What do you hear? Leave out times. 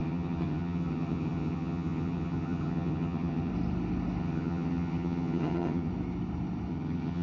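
Hidromek HMK 230LC crawler excavator's diesel engine running steadily as the machine digs earth, with a few short knocks spread through.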